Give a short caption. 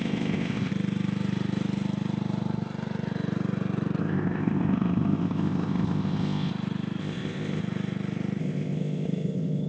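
The 10 hp Briggs & Stratton single-cylinder engine of a 1980 Montgomery Ward lawn tractor, running steadily while the tractor is driven. It exhausts through a muffler with a small hole in it.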